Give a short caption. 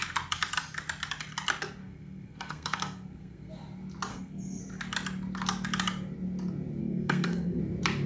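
Typing on a computer keyboard.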